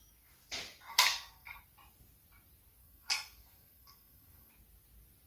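A few sharp clacks and knocks from a baby's activity toy being handled, the loudest about a second in and another a couple of seconds later.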